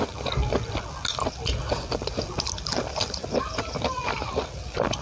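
A person chewing a mouthful of food, with sharp wet clicks and smacks of the mouth: a few louder ones about a second in and again near the end.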